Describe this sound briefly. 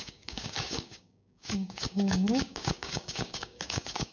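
A tarot deck being shuffled by hand.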